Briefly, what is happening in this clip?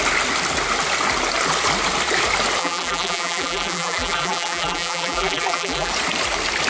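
Shallow rocky stream flowing over stones, a steady rush and burble of water running through small riffles.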